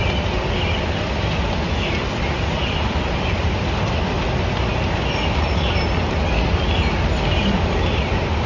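Outdoor ambience: a steady low rumble with faint high chirps repeating about every half second.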